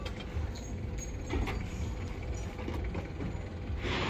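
Light clatter of scrap metal and wiring being handled in the back of a van, with one light knock about one and a half seconds in, over a low steady engine-like rumble. A hiss swells near the end.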